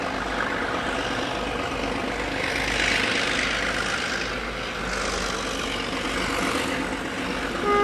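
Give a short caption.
Several NSW 48 class Alco diesel locomotives working a freight train, their engines running under load.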